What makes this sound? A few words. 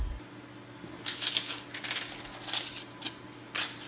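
parchment paper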